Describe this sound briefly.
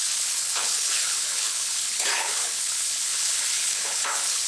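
Onion, garlic, peas and carrots sizzling in oil on a Blackstone flat-top griddle at full heat, a steady hiss.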